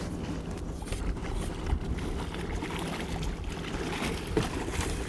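Wind rumbling on the microphone over open water, with a hooked gilthead bream splashing at the surface beside an inflatable boat as it is brought to the landing net.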